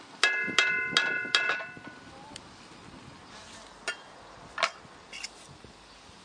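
A spoon knocked against a metal frying pan: four quick ringing clanks in about a second and a half, followed by a couple of lighter clicks.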